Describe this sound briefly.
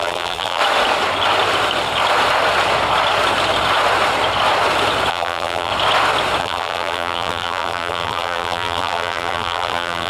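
Ice-pop machine running: a stainless tub of metal moulds with wooden sticks spinning, a loud, steady mechanical churning rattle with repeated knocks.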